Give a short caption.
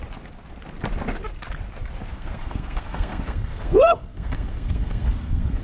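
Mountain bike descending a steep dirt trail at speed: tyres rumbling over roots and loose ground, the frame and chain rattling, and wind buffeting the microphone.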